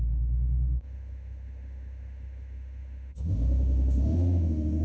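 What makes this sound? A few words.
car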